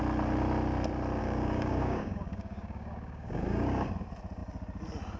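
ATV engine throttled up and pulling under load for about two and a half seconds, then dropping back to idle, with a second short burst of throttle a little past the middle before it settles to a steady idle. It is carrying a buck on its front rack over rough ground.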